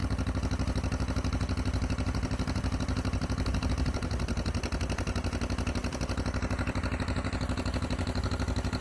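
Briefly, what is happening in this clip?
Old farm tractor's engine running steadily at an even speed as the tractor moves through snow with a front-mounted snowblower.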